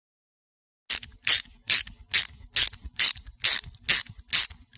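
Socket wrench ratchet clicking, about ten even clicks at a little over two a second, starting about a second in.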